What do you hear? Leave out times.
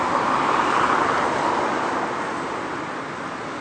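A passing car.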